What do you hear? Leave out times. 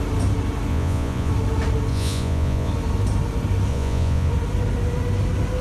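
Inside the carriage of an SMRT C151B metro train running between stations: a steady rumble of wheels on track, with the traction motors' whine climbing steadily in pitch for most of the stretch as the train gathers speed.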